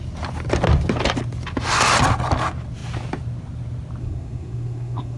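A VHS tape being handled and taken out of its case: several sharp plastic clicks about half a second in, then a brief scraping slide.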